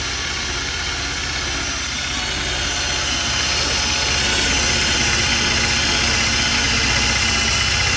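Cordless drill spinning an eraser wheel against a car door, grinding off old adhesive: a steady motor hum under a rough scrubbing hiss, growing a little louder about two and a half seconds in.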